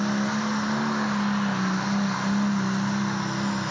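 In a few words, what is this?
tractor engine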